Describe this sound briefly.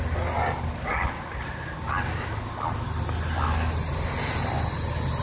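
Outdoor ambience: a steady high insect drone over a low hum.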